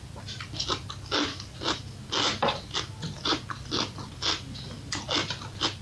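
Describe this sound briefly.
Close-miked mouth chewing of crunchy food.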